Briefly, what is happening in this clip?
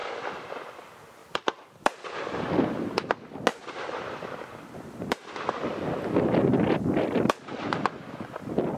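'Over The Top' multi-shot aerial firework going off.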